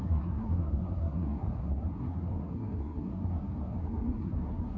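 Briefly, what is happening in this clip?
Steady low road and engine rumble of a car driving, heard from inside the cabin.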